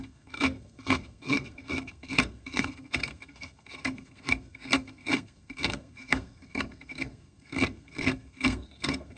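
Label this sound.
carving tool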